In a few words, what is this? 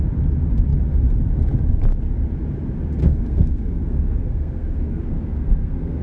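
car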